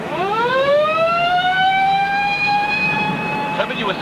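Mechanical vehicle siren winding up: one long wail that climbs steeply in pitch, then levels off and holds a steady tone almost to the end.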